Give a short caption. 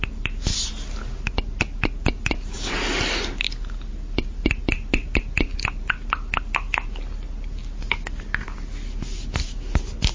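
Close-up tongue clicks and wet mouth sounds.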